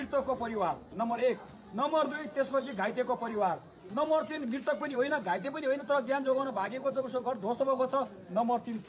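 A man speaking to a gathered crowd, over a steady high-pitched hiss that runs throughout.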